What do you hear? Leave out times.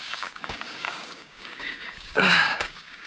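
Hikers' footsteps and scuffing on a mountain trail.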